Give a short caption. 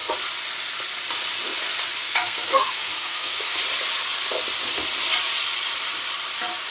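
Raw chicken pieces sizzling in melting butter in a large metal cooking pot: a steady hiss with scattered small pops and spits.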